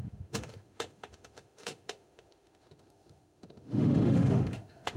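Aluminium carrying case being opened: a series of sharp clicks as its catches are worked in the first two seconds, then a louder muffled rush of handling noise about four seconds in as the lid swings up.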